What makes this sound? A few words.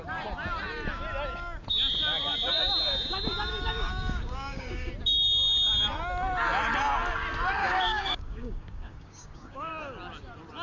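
shouting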